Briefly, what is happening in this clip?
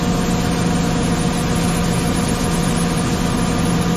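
A tractor engine running steadily, driving a grain cart's unloading auger, with wheat pouring into a semi trailer. The engine note and the auger stay even throughout.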